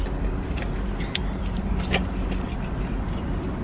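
Steady low hum inside a parked car's cabin, with a few soft clicks and crinkles as food is handled and eaten; the sharpest click comes about two seconds in.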